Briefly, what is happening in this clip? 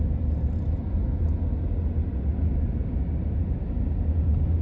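Steady, low road and engine rumble heard inside the cabin of a moving car.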